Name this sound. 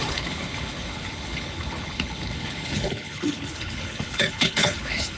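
food pouring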